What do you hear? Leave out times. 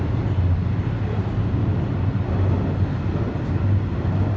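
Freight train of curtain-sided wagons rolling past at speed.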